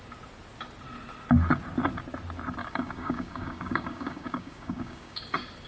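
Off-screen kitchen handling noise: one sharp knock about one and a half seconds in, then a run of irregular small clicks and taps, with a faint high squeak near the end.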